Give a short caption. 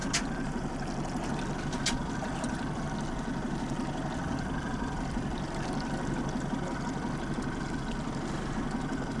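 A small fishing boat's motor running steadily, with water washing against the hull. A few short knocks come through.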